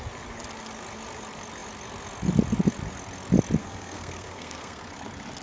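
Dull low thumps of footsteps and phone handling as the camera is carried along, twice in quick clusters, over a steady outdoor hum.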